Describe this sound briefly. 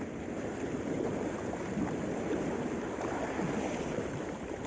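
Small sea waves washing over and around shoreline rocks: a steady rush of surf with some swelling surges.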